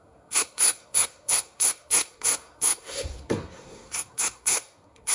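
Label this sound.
spray can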